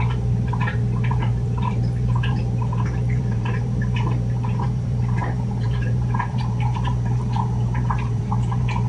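Running aquarium filtration: a steady low electric hum under an irregular patter of small bubbling and dripping water.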